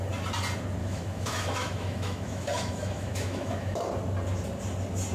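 Steel wok being worked over a gas wok burner: several metal clinks and scrapes of wok and ladle, the loudest about three and a half seconds in as the wok is tossed, over a steady low hum.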